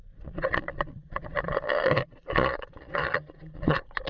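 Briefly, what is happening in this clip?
Swimming-pool water splashing and sloshing against a handheld camera.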